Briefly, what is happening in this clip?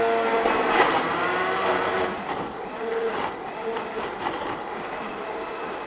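Electric blender running on a thick load of onion, tomato, ginger and garlic with no water, grinding it to a paste.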